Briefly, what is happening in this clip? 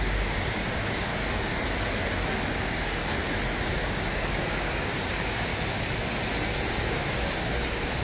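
Fountain jets splashing steadily into their basins, a continuous rush of falling water, with people's voices and low city traffic underneath.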